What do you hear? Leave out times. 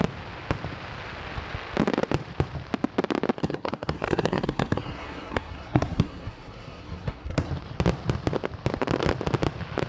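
Fireworks display: rapid bangs and crackling throughout.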